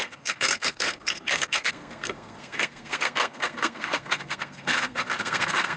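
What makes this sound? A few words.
brush, angle grinder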